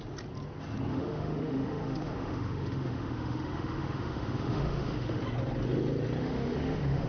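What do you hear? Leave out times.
A vehicle engine running.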